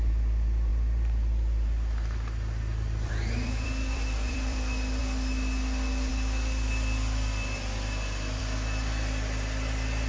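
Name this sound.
car engine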